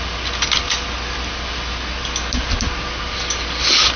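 Computer keyboard keystrokes: a few scattered clicks, the loudest just before the end, as a short command is typed and entered at a terminal.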